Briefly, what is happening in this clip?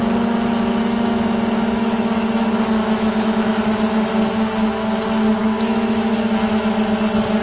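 Hubsan X4 Pro H109S quadcopter's motors and propellers humming at a steady pitch as it flies home on automatic return-to-home, with one brief dip in pitch late on.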